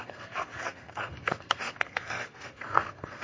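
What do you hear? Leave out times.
A snap-off utility knife blade slicing along a line through corrugated cardboard, a run of short rasping, scraping strokes.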